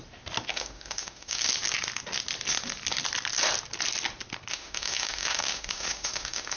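Foil wrapper of a baseball card pack being torn open and crinkled in the hands, starting about a second in, with dense crackling that is loudest about three seconds in.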